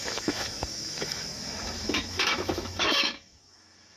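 Footsteps on a walkway and porch steps over a steady chirring of crickets. About two seconds in comes a run of louder rustling, clattering noises. Near the end all sound cuts out abruptly.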